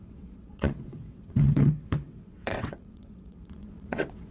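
A few knocks and clinks of hard objects being handled and set down on a workbench, four in all, the loudest about two seconds in.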